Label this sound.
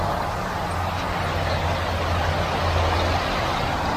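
ambient noise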